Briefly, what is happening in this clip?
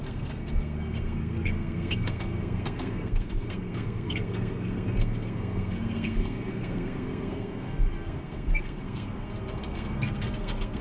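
Massey Ferguson 6485 tractor engine running steadily, heard from inside the closed cab, with the forage harvester running close alongside. Many short sharp knocks and rattles come through over the engine.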